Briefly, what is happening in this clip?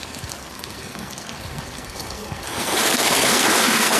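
Water running through a stone channel.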